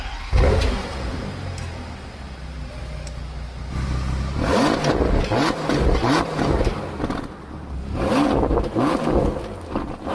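Bentley Continental GT engine starting with a sudden loud burst about half a second in and settling to a steady idle. From about halfway it is revved in a run of quick blips, the exhaust rising and falling in pitch, with another burst of revs near the end.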